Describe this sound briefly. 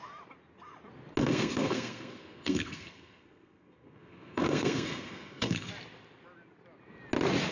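Multi-shot fireworks finale cakes firing overhead: sharp booms in clusters of about three.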